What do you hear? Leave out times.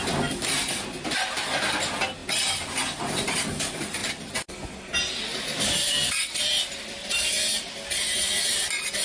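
Sheet-steel trowel blades clinking and clattering against one another as they are handled and dropped onto a pile, in irregular short knocks.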